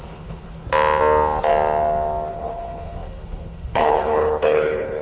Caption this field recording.
Jew's Harp in the little church of Biville, Zoom H6 + 4 microphones...